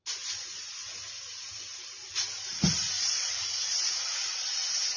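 Adai batter sizzling on a hot iron tawa as a steel ladle spreads it: a steady high hiss that starts abruptly just after the start, with two short knocks about half a second apart near the middle.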